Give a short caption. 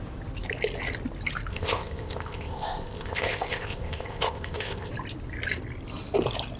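Wet linen cloth being squeezed and stirred by hand in a stockpot of dye liquid: irregular sloshing and splashing with drips falling back into the pot.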